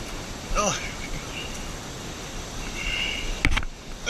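A single sharp knock near the end, from the phone camera being handled. The rest is faint outdoor background.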